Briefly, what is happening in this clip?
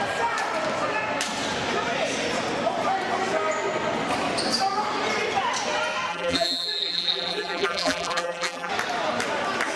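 Basketball dribbled and bouncing on a gym floor, with indistinct shouts and chatter from players and spectators, echoing in a large hall. A few brief high squeals cut through.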